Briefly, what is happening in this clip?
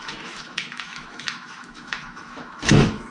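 Smoked plastic side panel of a PC case being handled and fitted against the case.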